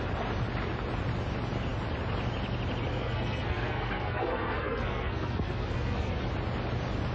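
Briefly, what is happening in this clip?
Steady rush of river water, with the hiss and low hum of an old film soundtrack underneath.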